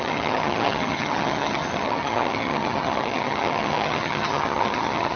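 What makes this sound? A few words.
passenger train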